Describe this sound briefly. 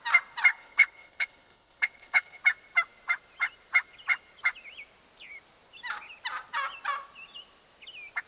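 Gould's wild turkeys calling: long runs of rapid, evenly spaced yelps and clucks.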